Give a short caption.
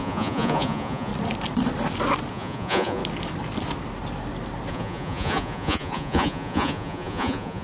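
A taped cardboard shipping box being handled and opened: cardboard and packing tape scraping and crackling.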